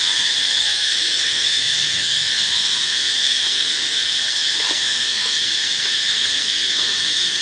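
Steady, high-pitched insect chorus, an even unbroken trilling with no pauses.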